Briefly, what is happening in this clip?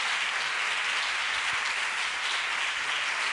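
Audience applause in a lecture hall.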